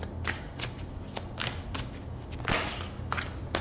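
Tarot cards being shuffled by hand: a scattering of short card flicks, with one sharp snap about two-thirds of the way through.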